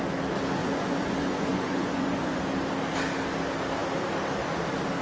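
Steady mechanical drone of a conveyor assembly line's curved belt conveyors and drive motors running: an even hum under a constant noisy rush.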